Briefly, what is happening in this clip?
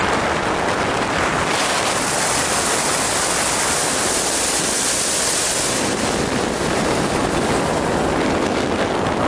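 Turbine engine of a large RC sportjet model in flight.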